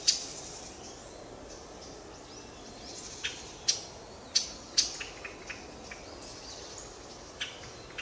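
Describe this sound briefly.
Pale thrush giving short, harsh 'jakkya' calls, a few in quick succession at a time with pauses between.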